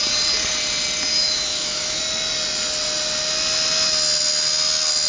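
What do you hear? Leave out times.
Radio-controlled model helicopter hovering.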